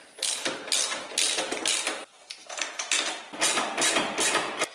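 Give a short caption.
Hand tools knocking and clattering on metal while the gearbox mount is unbolted and removed.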